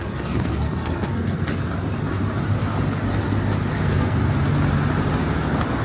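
Road traffic: motor vehicle engines running, with a low engine hum that grows louder from about halfway through as a vehicle comes closer.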